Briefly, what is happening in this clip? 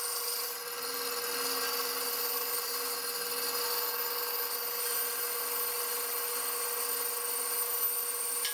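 Drill press boring a 1 1/8-inch Forstner bit into a wooden board.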